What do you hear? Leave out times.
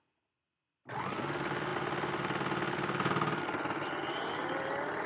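Sewing machine stitching fabric at a steady speed in three runs.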